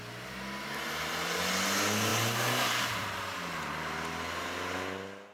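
Volkswagen Golf GTI (MK4) driving past and pulling away. Its engine note and road noise swell to a peak about two seconds in, then fade, and the sound cuts off abruptly near the end.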